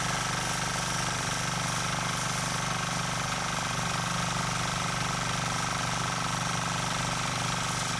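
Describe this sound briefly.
Rotakt walk-behind rotary tiller's small engine running steadily while its tines till the soil.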